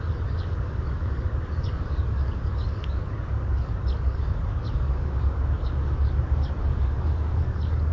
Weimar, Deutschland - westpunkt
SeaM (Studio fuer elektroakustische Musik) klangorte - WestPunkt
Germany, 23 April 2012